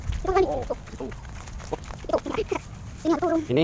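Short snatches of faint voices, three brief bursts a second or so apart.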